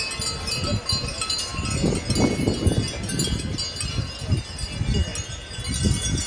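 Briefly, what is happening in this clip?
Many faint, high chiming tones ringing at random over wind buffeting the microphone.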